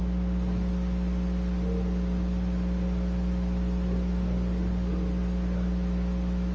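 Steady electrical mains hum with several evenly spaced overtones, from the lecture's sound or recording system, at an even level throughout.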